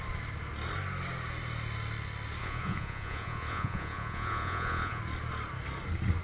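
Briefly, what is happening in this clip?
Small motorcycle engine running at low street speed, heard from an on-board camera with road and wind noise.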